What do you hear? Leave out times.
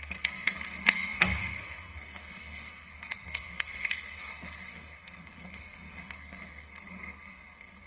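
Ice hockey rink sounds: skates scraping and gliding on the ice.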